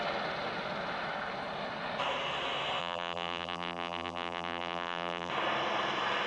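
Airbus H130 (EC130 T2) helicopter flying high overhead: a steady rushing noise of its turbine and rotors, without a distinct blade beat. The sound shifts abruptly about two seconds in, then carries on steadily.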